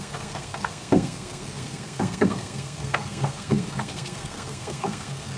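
Goldfinch and bullfinches pecking and cracking sunflower seeds on a plastic feeder tray: irregular small clicks and taps, with a few louder knocks about one, two and three seconds in, over a faint low hum.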